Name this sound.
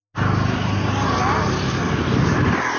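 outdoor ambience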